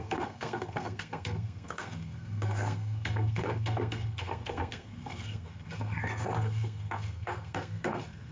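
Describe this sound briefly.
Steel spatula scraping and clinking irregularly against a metal kadai while stirring minced chicken keema as it cooks, over a faint steady sizzle.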